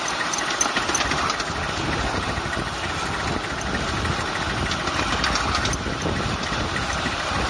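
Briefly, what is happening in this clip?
A 5-inch gauge live steam locomotive running along the track, heard from just behind its cab: a steady, loud hiss and rush.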